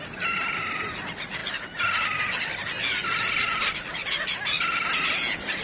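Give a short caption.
Gulls calling over and over.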